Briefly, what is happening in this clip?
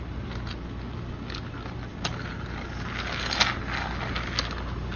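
Die-cast Thomas Take-n-Play toy train rattling and clicking along plastic playset track, with many irregular sharp metallic clicks and knocks.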